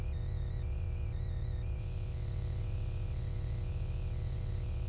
Sound effects > Objects / House appliances
Electromagnetic field recording of a Nespresso Coffee machine while making coffee. Electromagnetic Field Capture: Electrovision Telephone Pickup Coil AR71814 Audio Recorder: Zoom H1essential